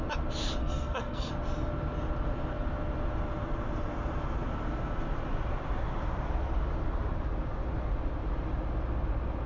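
Steady low engine rumble and tyre noise inside the cab of a Fiat Fiorino van driving on a highway.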